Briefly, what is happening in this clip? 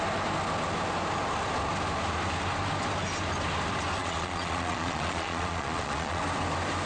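Heavy diesel construction machinery running steadily at a worksite.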